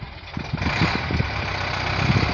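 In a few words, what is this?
tractor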